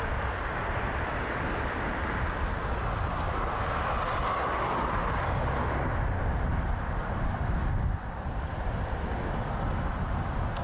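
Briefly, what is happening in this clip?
Wind rumbling on the microphone of a moving bicycle.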